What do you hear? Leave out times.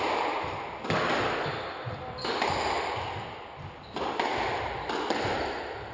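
Squash rally.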